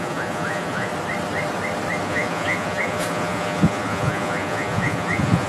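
Cockatiel giving a faint series of short rising chirps, about three or four a second, with a brief pause in the middle. A light click and a soft thump come a little past halfway.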